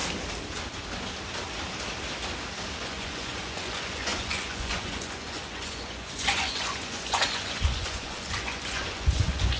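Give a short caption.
Steady rain falling, with many sharp drops hitting nearby surfaces.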